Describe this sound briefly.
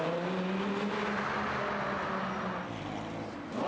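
Sports car engine accelerating hard.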